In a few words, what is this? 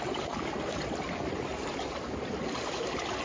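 waves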